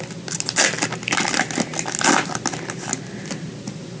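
Yu-Gi-Oh booster pack's foil wrapper crinkling and tearing as it is handled and opened, in irregular crackles with the loudest a little over two seconds in, then dying down near the end.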